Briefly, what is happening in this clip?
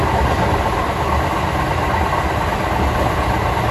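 Kintetsu electric express train running at speed, heard inside the passenger car: a steady rumble of wheels on the rails and the car body.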